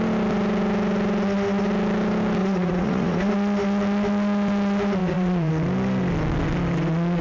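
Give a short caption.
Motor and propeller of an FPV model aircraft, heard through its onboard camera: a loud, steady hum with overtones whose pitch wavers with the throttle.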